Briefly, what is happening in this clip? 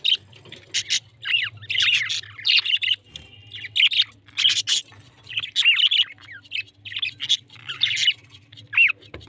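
A flock of budgerigars chattering and warbling nonstop.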